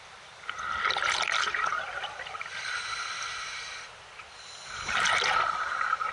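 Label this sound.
water waves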